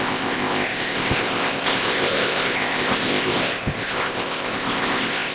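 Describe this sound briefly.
Large dual resonant solid state Tesla coil (DRSSTC) firing, its arcs making a loud, steady, pitched electric buzz.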